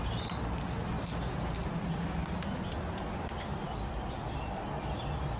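Low, steady hum of honeybees at the hive, with faint bird chirps in the background and a few light clicks.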